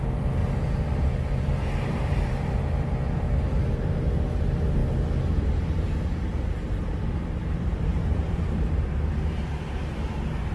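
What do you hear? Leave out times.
Car engine and tyre noise heard from inside the cabin while driving, a steady rumble.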